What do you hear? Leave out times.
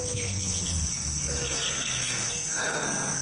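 Steady high-pitched insect drone in summer woodland, with short bird chirps breaking in several times.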